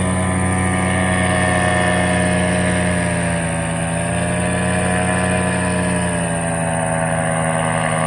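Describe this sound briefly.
Paramotor trike's engine and propeller droning steadily overhead, its pitch sagging and rising slowly several times as it flies.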